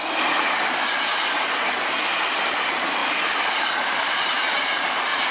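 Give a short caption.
Electric commuter train passing close by.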